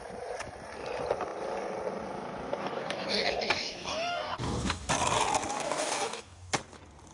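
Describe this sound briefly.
Skateboards rolling on concrete, the wheels running in a steady noise broken by many sharp clacks of tail pops, board flips and landings, across several short clips.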